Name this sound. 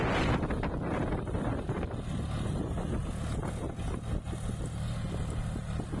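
tractor engine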